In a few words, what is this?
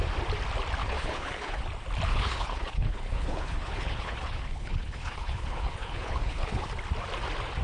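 engine, wind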